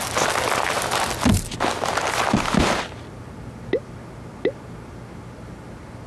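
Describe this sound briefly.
Rustling and scuffling with several dull thumps.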